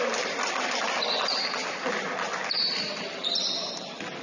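Basketball game on a hardwood gym floor: the ball bouncing with a few sharp knocks, short high sneaker squeaks, and players' voices in the background.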